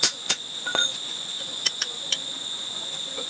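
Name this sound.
power tool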